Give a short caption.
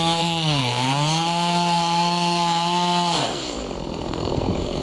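Small Stihl MiniBoss two-stroke chainsaw idling.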